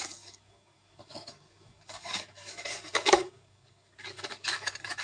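Paper leaflets and a cardboard box insert rustling and scraping as they are handled and folded open, in irregular bursts, with a sharp tap about three seconds in, the loudest sound.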